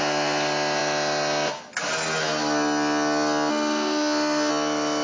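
Power trim and tilt motor of a 70 hp Evinrude outboard running with a steady electric buzz, tilting the engine. It stops about one and a half seconds in and starts again a moment later.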